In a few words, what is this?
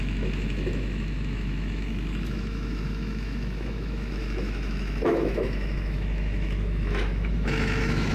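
skid steer loader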